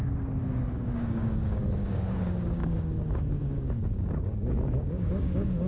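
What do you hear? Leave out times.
Kawasaki Ninja ZX6R inline-four engine accelerating hard through the gears.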